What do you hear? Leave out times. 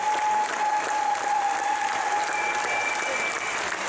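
Audience applauding steadily, an unbroken round of clapping with a few voices calling out over it.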